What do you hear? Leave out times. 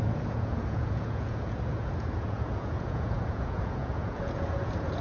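Steady rolling noise of a DYU C1 e-bike being ridden over rough dirt ground.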